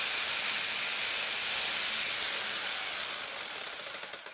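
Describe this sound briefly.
Electric jigsaw with a fine-toothed metal-cutting blade sawing into a small steel workpiece, a loud, steady rasping cut.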